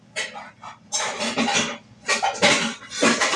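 Metal pots, pans and utensils clattering and knocking together in several irregular bursts as kitchenware is handled and moved about.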